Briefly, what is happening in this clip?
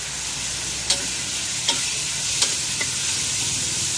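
A metal spatula scrapes and clanks against a wok during stir-frying.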